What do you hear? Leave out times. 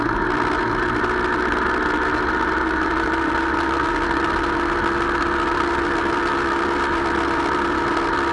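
Motorcycle engine running steadily at road speed, picked up by a microphone on the bike itself; its note drifts a little up and down with the throttle.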